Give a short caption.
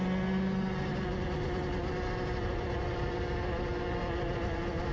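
KTM SX 125 two-stroke motocross bike engine running on the road at a steady cruise.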